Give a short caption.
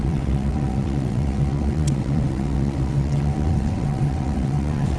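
Steady low hum of supermarket background noise.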